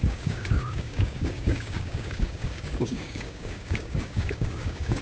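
Soft, irregular low thumps and faint rustling from footsteps and handling of a handheld camera while walking.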